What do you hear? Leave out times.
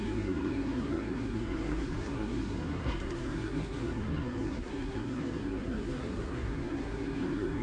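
Motorboat under way at steady cruising speed: the engine runs with an even drone and a steady whine while water rushes along the hull.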